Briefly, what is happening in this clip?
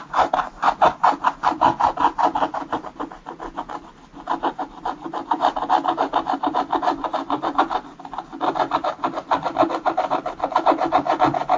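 Wooden scratch stylus scraping the black coating off a scratch-art sheet in quick, dense little strokes, with short pauses.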